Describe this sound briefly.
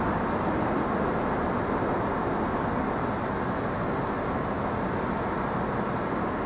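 R68 subway train running in on the rails, a steady rumble with no distinct clanks or horn.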